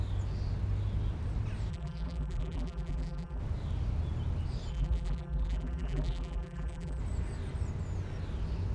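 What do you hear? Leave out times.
Small birds chirping and singing at intervals.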